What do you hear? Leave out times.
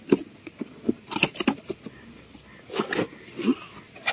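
Cardboard laptop box being handled and pried open: irregular clicks, scrapes and crackles as fingers pull at its tape-sealed tuck-in flap.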